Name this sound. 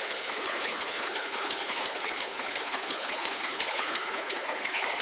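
chopping machine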